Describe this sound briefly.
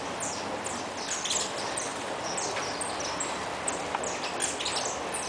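A large flock of saffron finches chirping, many short high calls overlapping without a break.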